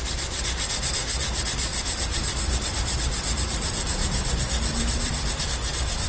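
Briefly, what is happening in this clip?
2H graphite pencil laid flat and shading across sketchbook paper in quick back-and-forth strokes: a steady, soft scratchy rub.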